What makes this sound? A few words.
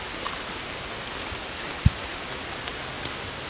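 microphone hiss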